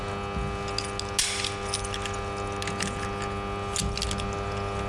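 Light clicks and metallic rattling as a plastic breaker-lockout clip is fitted onto a circuit breaker and a brass padlock is hung through it, the sharpest click about one and a half seconds in. A steady hum runs underneath.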